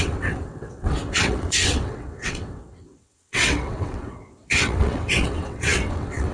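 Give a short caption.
Steel wrench clinking and scraping against bolts on a motorcycle engine case, in irregular sharp clicks with short pauses, as the bolts are tightened by hand.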